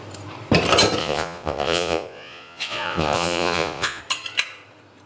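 Dishes and utensils clinking and clattering as they are set into the racks of an IFB Neptune SX1 dishwasher, in several separate bursts. A short, wavering high squeak sounds about halfway through.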